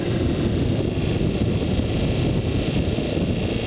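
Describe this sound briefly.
Wind buffeting the microphone of a camera moving fast down a mountain road: a steady, low, rushing rumble.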